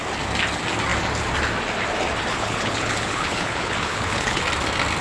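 Steady rainfall: an even hiss of rain on wet ground.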